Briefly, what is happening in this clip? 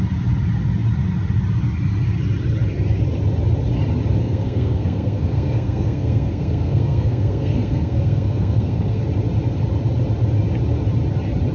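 Steady low vehicle rumble.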